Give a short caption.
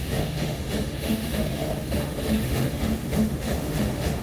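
Small narrow-gauge steam locomotive working, its exhaust chuffing in uneven beats over a steady low rumble.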